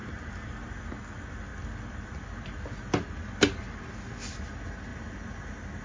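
Clay pot of pork, corn and carrot soup simmering on the hob, a steady low hiss. Two sharp clicks about three seconds in, half a second apart.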